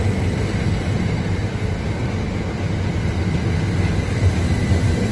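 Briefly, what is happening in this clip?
Two coupled Southern Class 377 Electrostar electric multiple units running past along the platform, a steady rumble of wheels on rail with a high-pitched whine.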